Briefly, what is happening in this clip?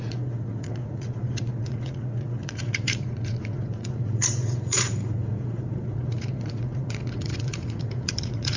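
Plastic Lego Technic pieces clicking and clacking as they are handled and fitted together: scattered sharp clicks.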